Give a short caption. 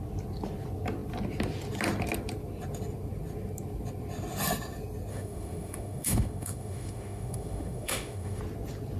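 Bunsen burner being handled and lit: a few sharp clicks and knocks.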